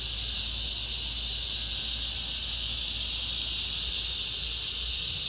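Cicada chorus: a steady, continuous high-pitched drone.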